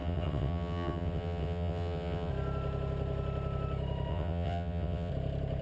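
Engine of a front-end loader with log forks running steadily.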